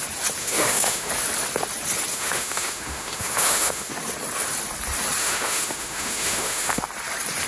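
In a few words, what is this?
footsteps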